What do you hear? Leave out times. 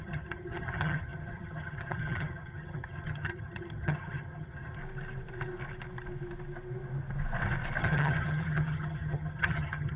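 Wind rushing and buffeting past the masthead of a sailing catamaran under way, with water noise from the hulls. It makes an uneven low rumble that swells and fades with the gusts.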